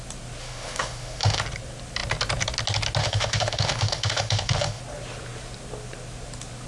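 Typing on a computer keyboard: a couple of single keystroke clicks, then a quick run of keystrokes lasting under three seconds.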